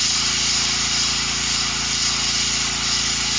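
Airbrush spraying paint with the trigger held down: a steady, even hiss of air and paint, over a steady low hum.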